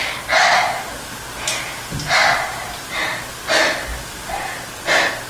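A woman's short, breathy gasps and exhales, a series of them roughly one a second, with no words.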